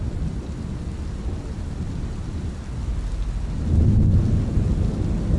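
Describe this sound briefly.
Thunderstorm.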